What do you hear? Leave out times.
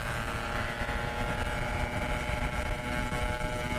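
Yamaha RX-King 135cc two-stroke single-cylinder motorcycles with aftermarket 'packing power' exhausts running steadily at cruising speed in a group, with wind on the microphone.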